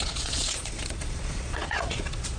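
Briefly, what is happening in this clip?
Thin clear plastic card sleeve crinkling and rustling as it is handled.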